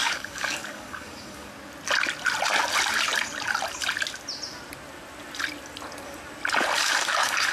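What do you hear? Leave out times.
Water splashing and sloshing in irregular bursts as an octopus is scrubbed and rinsed by hand in shallow stream water, over a faint steady trickle of the stream.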